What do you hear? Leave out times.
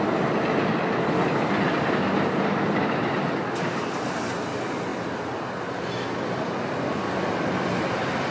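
R160 subway train accelerating.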